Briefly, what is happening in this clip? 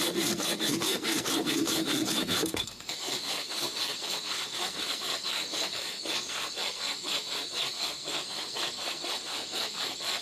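Hand saw cutting through a log in fast, even back-and-forth strokes.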